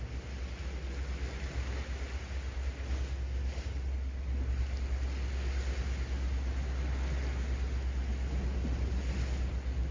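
Wind rumbling on the microphone over the steady wash of sea swell against the rocks.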